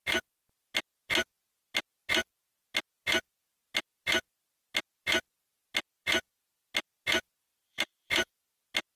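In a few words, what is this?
clock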